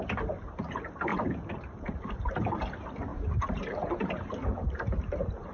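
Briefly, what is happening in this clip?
Wind buffeting the microphone beside choppy lake water, with small waves lapping in uneven surges.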